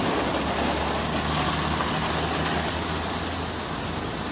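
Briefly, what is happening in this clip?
Automatic car wash machinery running: spinning wash brushes and a steady hiss, over a low motor hum.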